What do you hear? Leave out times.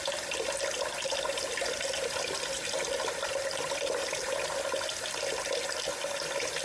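Kitchen tap turned on and running into a stainless-steel sink while hands are washed and rubbed under the stream: a steady splashing of water.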